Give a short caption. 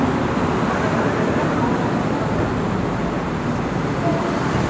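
Steady background noise of road traffic.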